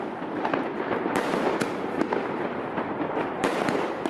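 Fireworks going off: a dense, continuous crackle broken by sharp bangs at irregular intervals.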